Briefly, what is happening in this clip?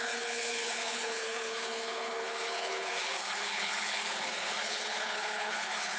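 Several racing pocket bikes lapping a track, their small high-revving engines buzzing. Each engine's pitch rises and falls as it revs up on the straights and eases off for the bends, and the engines overlap.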